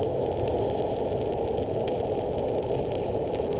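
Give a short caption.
Stick (SMAW) welding arc burning steadily as the electrode runs an overhead fill-pass bead: a continuous, dull crackling hiss with no breaks.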